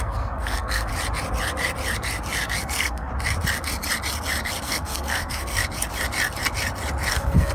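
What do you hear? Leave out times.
3-inch steel hand edger scraping along the edge of fresh wet concrete against the wooden 2x4 form, in many short gritty strokes as it rounds off the slab's edge.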